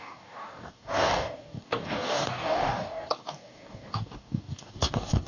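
Handling noise from a phone being moved about: irregular soft rustles and scattered sharp clicks, with a quick cluster of louder clicks about four and a half seconds in.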